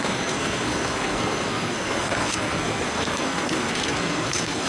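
Plastic spoon clicking and scraping against a TOAKS titanium fry pan as food is scooped up, a scatter of light clicks in the second half, over a steady hiss of light rain.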